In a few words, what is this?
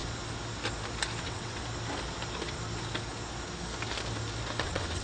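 grill tongs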